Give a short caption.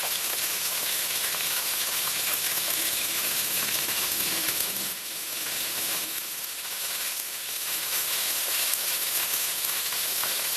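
Hot oil sizzling steadily around two whole fish deep-frying in a wok, a dense crackle with many small spattering pops.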